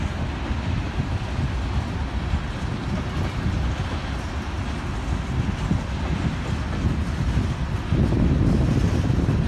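Union Pacific freight train of covered hopper cars rolling past, a steady rumble of steel wheels on the rails that grows louder about seven and a half seconds in.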